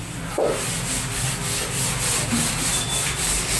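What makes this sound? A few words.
chalkboard eraser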